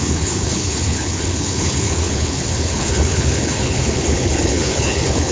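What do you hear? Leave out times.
Freight train's cars (tank cars, covered hoppers, boxcars) rolling past close by: a loud, steady rumble and clatter of steel wheels on rail, with a high hiss above it.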